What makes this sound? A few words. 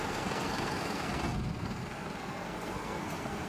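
traffic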